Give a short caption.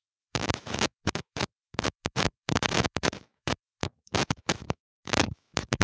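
Baked clay (terracotta pot pieces) bitten and chewed: a quick, irregular run of crisp crunches with short silent gaps between them.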